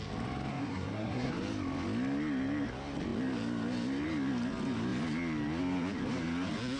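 Dirt bike engine revving up and down with quick, repeated throttle changes, its pitch rising and falling several times over a steadier low drone.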